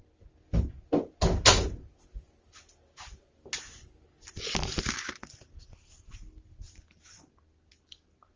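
A series of sharp knocks and clicks, then a rustle lasting about a second around four and a half seconds in, and a few faint ticks that die away near the end.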